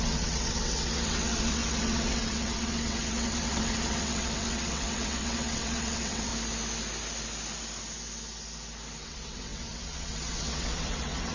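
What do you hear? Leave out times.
Kaeser M22 portable diesel screw compressor running: a steady engine tone under a loud hiss.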